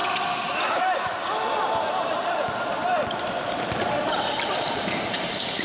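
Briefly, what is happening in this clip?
A basketball being dribbled on a hardwood court, with sneakers squeaking and players' voices.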